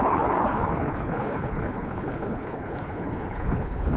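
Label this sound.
bicycle ride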